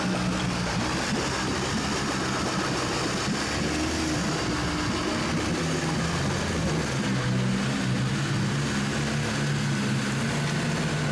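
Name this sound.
car engine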